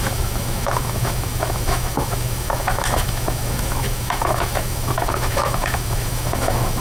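Plastic lens hood clicking and scraping against a camcorder's lens as it is lined up and twisted on: scattered light clicks and taps over a steady low hum.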